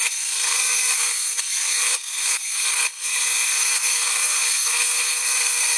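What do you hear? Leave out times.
Delta bandsaw running and cutting half slots into a thin wooden strip.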